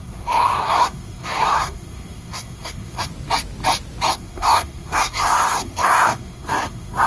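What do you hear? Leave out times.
Paintbrush strokes back and forth across a canvas, laying on green paint.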